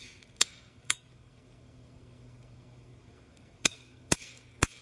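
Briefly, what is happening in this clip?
Hatchet used as a hammer, knocking a wooden stake into the ground.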